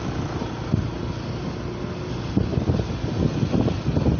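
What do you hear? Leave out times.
Traffic noise from a ride along a narrow lane.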